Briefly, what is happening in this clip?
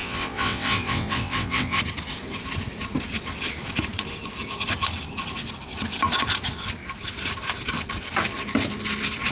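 Stiff bristle paintbrush scrubbing back and forth over an alloy wheel's spokes and hub, a continuous dry, scratchy brushing. A few sharp clicks are scattered through it.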